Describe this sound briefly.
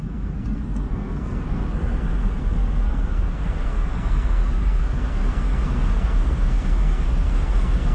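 Electric Smart Fortwo 451, fitted with a Steinbauer power module for extra motor current, accelerating hard from a standstill to about 60 mph, heard inside the cabin.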